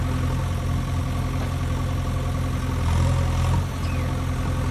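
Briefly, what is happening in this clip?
Looped engine sound of a heavy vehicle idling steadily.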